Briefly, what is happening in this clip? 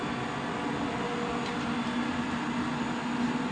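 Induction heater unit's cooling system running with a steady machine hum and a low buzzing tone, with a few faint clicks.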